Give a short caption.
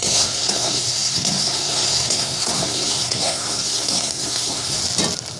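Sliced onions, chillies and ginger-garlic paste sizzling in hot mustard oil in a kadai, stirred with a steel spatula that clicks and scrapes against the pan several times.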